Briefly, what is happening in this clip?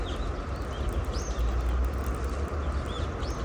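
Outdoor ambience: a low, uneven rumble of wind on the microphone.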